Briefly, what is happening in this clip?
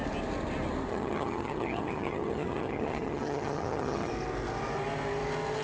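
A pack of late model stock cars' V8 engines running hard around a short oval, loud and continuous.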